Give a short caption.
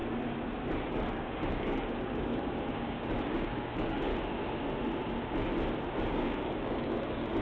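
A Shinkansen 300 series train departing and running past a station platform as it picks up speed: a loud, steady rumble of wheels on rails with the whine of its traction motors.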